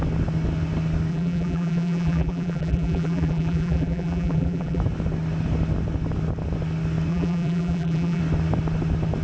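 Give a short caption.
Motorboat engine running at a steady cruising speed, a constant low hum, with wind buffeting the microphone.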